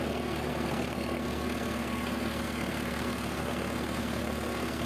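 Farmtrac 60 Powermaxx tractor's diesel engine running steadily at a set throttle, pulling an 18-disc harrow through soft field soil.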